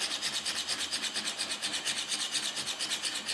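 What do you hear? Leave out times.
A small steel chisel being honed by hand on a flat beach stone, which the maker takes for sandstone: steel scraping back and forth on the gritty stone.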